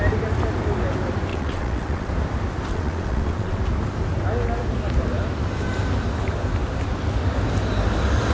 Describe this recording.
This recording covers the walk from the spot marked on the map, through the spaces between apartments blocks to busy Princenstrasse. Jays squawk in the tree tops and my footsteps shuffle through dry fallen leaves. There are distance shouts from the nearby Lobecksportsplatz, which always seems busy. These green spaces between the buildings were once completely accessible. However they are now crossed by a maze of dark green wire fences. It's often hard, if not impossible, to find a way through. On this occasion I had to almost retrace my steps to get out.